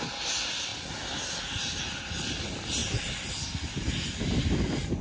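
C61 steam locomotive reversing, with hissing bursts of steam from its open cylinder drain cocks about once a second over a low rumble. The hissing stops about five seconds in.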